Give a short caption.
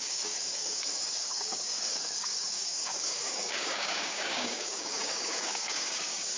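Steady high-pitched drone of insects.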